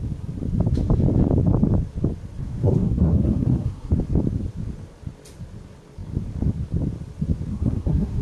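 Colored pencil shading on paper in rapid back-and-forth strokes, a dense scratchy rubbing that eases off briefly about two and five seconds in.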